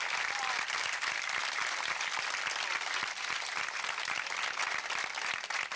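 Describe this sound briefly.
Audience applauding: a dense, steady patter of many hands clapping, with a few voices mixed in.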